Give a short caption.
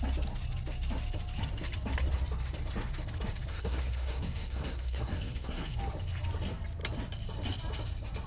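Wire brush scrubbing a blackened brass letter, in quick scratchy strokes with two short pauses. The brushing rubs back the dark coating to give the brass an antique finish.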